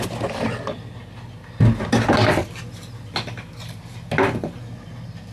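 Knocks and scrapes from handling the boxed wall clock and its packaging. There is a cluster about two seconds in and a single knock about four and a half seconds in.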